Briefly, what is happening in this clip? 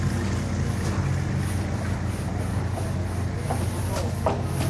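An engine running steadily.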